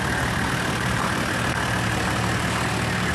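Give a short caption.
Toyota Coaster's 1HZ 4.2-litre inline-six diesel idling steadily, with a few faint clicks over it.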